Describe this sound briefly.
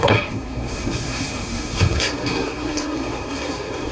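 Small condiment shakers set down and slid about on a wooden table: scattered light knocks and clicks with some rubbing.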